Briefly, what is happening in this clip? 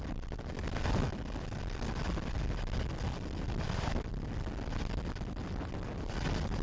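Boeing CH-47 Chinook tandem-rotor helicopter hovering close overhead while lifting a heavy sling load: a loud, steady, rapid thudding from the twin rotors.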